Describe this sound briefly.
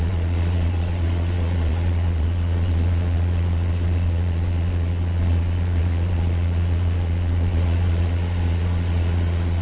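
Cessna 172's piston engine and propeller running steadily in flight, heard inside the cabin: an even low drone with a hiss of air over it.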